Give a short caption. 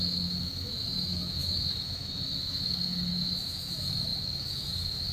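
Steady insect chorus of crickets, an unbroken high-pitched trill that never pauses, over a low steady rumble.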